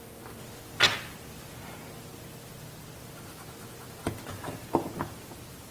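Light handling sounds of small pen-making parts on a workbench: a short scrape about half a second in, then a few soft clicks and taps as a brass pen-kit tube and a wooden pen blank are picked up and set against each other.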